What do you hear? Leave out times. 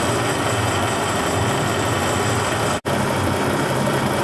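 Smithy metal lathe running steadily, turning down a high-carbon steel axle shaft held between centers, with the tool taking a light cut of about twelve thousandths off its diameter.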